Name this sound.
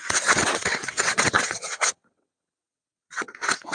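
scraping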